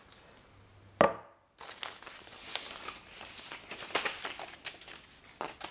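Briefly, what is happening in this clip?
Stiff paper strips rustling and crinkling as they are handled and unfolded, with scattered light taps and clicks.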